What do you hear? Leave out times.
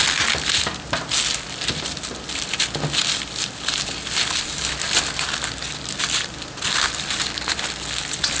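Plastic cling wrap crinkling as hands fold it over a lump of soft cookie dough and press it down.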